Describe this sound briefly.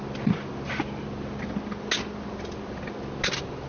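Irregular sharp clicks and snaps, about thirty of them, as a plastic-welding hot stapler sets metal wire staples into the seam between a plastic container and a PVC pipe.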